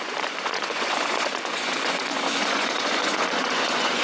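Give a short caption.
Steady rain falling on wet ground, with many separate drop hits.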